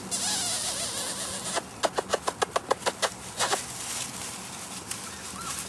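Rustling and scuffing in dry grass and straw close to the microphone, with a quick run of about ten sharp clicks in the middle.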